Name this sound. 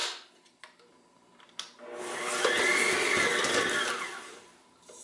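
stand mixer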